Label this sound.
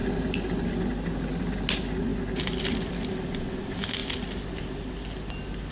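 kitchenware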